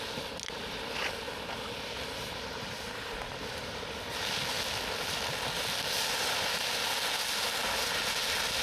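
Goulash meat sizzling in a cast-iron Dutch oven over a campfire, with two sharp clicks from the wine bottle being handled early on. From about four seconds in, the sizzling grows louder and rougher as red wine is poured in to deglaze the pot.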